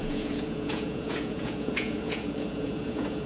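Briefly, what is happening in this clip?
Soft scraping and light clicks of a metal spoon on a plastic cutting board as roasted poblano peppers are peeled and seeded.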